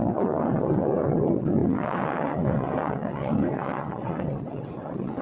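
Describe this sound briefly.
Wind rushing over the microphone of a moving vehicle, with the vehicle's running and road noise underneath.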